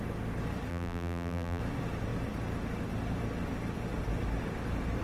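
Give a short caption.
A motor vehicle engine idling steadily, a constant low hum over even background noise.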